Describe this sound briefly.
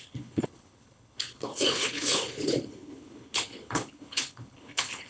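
Close-up eating sounds of braised chicken: wet chewing and lip smacking in irregular short clicks.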